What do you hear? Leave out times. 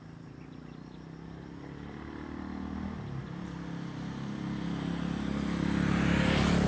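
A motor vehicle passing close by.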